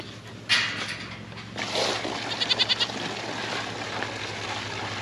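Goats bleating twice, short trembling calls, while water starts running steadily into their trough about two seconds in.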